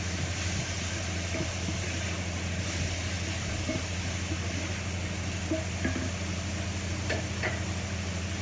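Sliced onion and garlic sizzling in olive oil in a frying pan, a steady hiss over a low hum, with a few light clicks and knocks about two-thirds of the way in.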